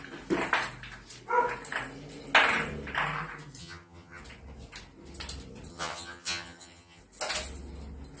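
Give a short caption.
Catalan sheepdog puppies playing: irregular knocks, clatters and scrabbling of paws and toys on the tiled floor.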